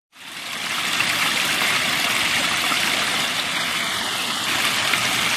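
Running water of a stream, a steady rush that fades in just after the start and fades out at the end.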